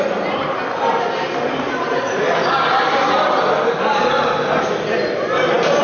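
Table tennis balls clicking irregularly on tables and paddles over continuous indistinct chatter, in a large gym hall.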